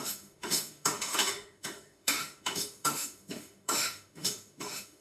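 A steel spoon scraping and clinking against a pan in quick, even strokes, about three a second, stirring coriander, cumin and fennel seeds as they dry-roast.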